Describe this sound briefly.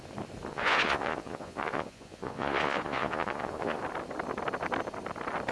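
Wind buffeting the microphone in irregular gusts, with a faint background of traffic.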